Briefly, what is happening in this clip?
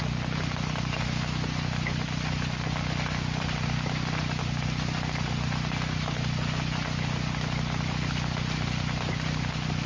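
Steady rain falling, heard as an even hiss of fine drops, over a steady low hum.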